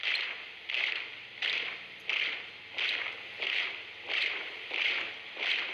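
Boots of a marching troop stamping in unison on pavement, a steady cadence of about three crisp stamps every two seconds.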